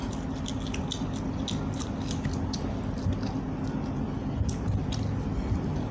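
A person chewing pan-roasted shrimp with her mouth closed: a scatter of short crunching clicks, over a faint steady hum.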